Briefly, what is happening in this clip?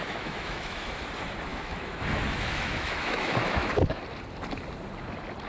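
Rushing water and breaking whitewater from a small wave being ridden on a longboard, with wind buffeting the microphone.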